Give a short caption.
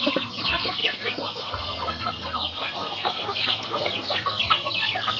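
A flock of chickens and roosters feeding: a dense, continuous chatter of short clucks and high chirping calls.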